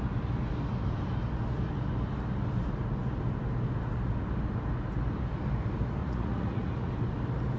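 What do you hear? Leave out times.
Audi Q3 2.0 TDI four-cylinder diesel cruising on a motorway at about 2,000 rpm, heard from inside the cabin: a steady low engine hum under even tyre and road noise.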